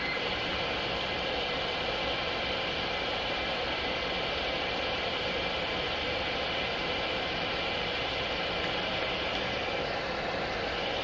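Freight train boxcars rolling past a grade crossing, heard from inside a car: a steady rumble and hiss with a few faint thin high tones, and a single click shortly before the end.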